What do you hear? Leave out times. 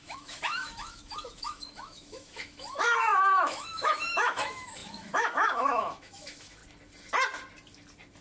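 Dogs barking and yipping in short, irregular bursts as they wrestle in rough play.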